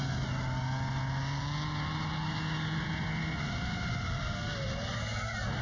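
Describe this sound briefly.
Drift cars at full throttle: engines held at high revs with quick blips, tires squealing, under the wavering whine of an FPV drone's propellers.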